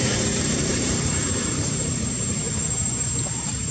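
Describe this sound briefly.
Steady low rumble of a running motor-vehicle engine, with a thin, high, steady whine above it.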